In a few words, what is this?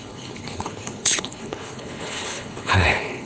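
sniff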